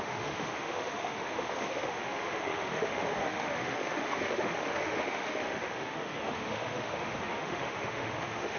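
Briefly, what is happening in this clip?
A shallow river running fast over stones, a steady rushing and babbling of water heard close to its surface.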